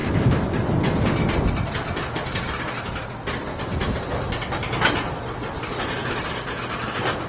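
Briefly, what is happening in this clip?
Loaded freight train of tank cars rolling slowly past, with a steady rumble and clatter of wheels on rail.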